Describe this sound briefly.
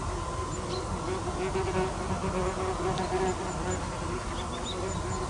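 A flying insect buzzing faintly.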